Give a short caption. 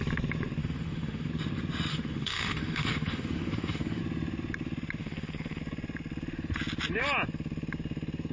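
Kawasaki KX450F single-cylinder four-stroke motocross engine running at a steady idle and revved up in several short bursts.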